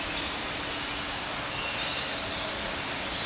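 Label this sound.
birds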